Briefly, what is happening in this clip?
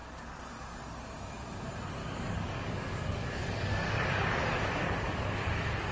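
Boeing 737 airliner's jet engines spooling up to takeoff thrust.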